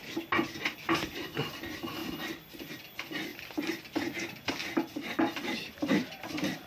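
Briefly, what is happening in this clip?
Irregular scraping and knocking of cookware and a stone mortar as ground spice paste for ayam lodho is handled, with a few sharper clicks.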